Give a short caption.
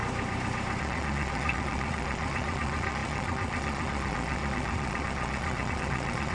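An engine idling steadily, an even drone that does not change.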